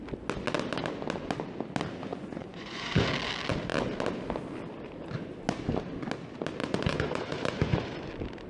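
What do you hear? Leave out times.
Fireworks display.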